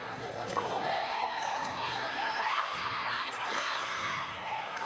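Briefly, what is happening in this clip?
Volleyball rally in a large gym: sharp hits of the ball mixed with players' high-pitched shouts and calls, echoing in the hall.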